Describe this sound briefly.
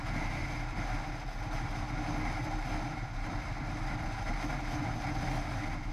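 Yamaha X-City scooter cruising at a steady highway speed: a constant engine drone mixed with wind rush and tyre hiss on wet asphalt.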